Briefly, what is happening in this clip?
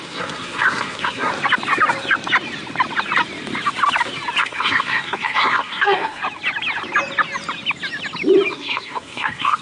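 A flock of meat chickens peeping and clucking, many short high calls overlapping without a break.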